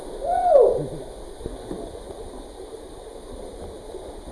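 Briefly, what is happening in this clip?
A person jumping feet-first into a creek pool.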